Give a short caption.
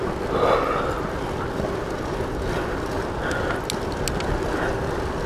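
Steady rolling and wind noise from a RadRover fat-tire electric bike riding along a paved trail, with wind buffeting the microphone and a faint steady hum underneath.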